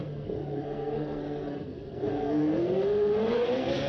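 Ford-Cosworth DFV V8 of a Tyrrell P34 heard on board, held at low revs through a slow corner, then revving up hard and getting louder from about halfway. The note drops back near the end as the gear changes up.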